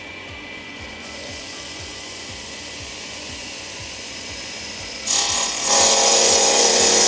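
Raimondi Pikus 130 tile wet saw running with its diamond blade spinning freely; about five seconds in, the blade bites into a block of soft sandstone and a much louder steady grinding takes over. The abrasive sandstone is wearing back the blade's metal matrix, dressing it to expose fresh diamonds.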